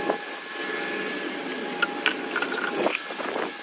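Water spraying from a hose wand against a concrete wall, a steady hiss with a faint machine hum under it and a few light knocks.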